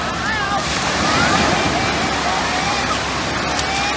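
Small waves washing up and sloshing over wet sand at the water's edge, a steady surf wash, with indistinct voices of a crowd in the background.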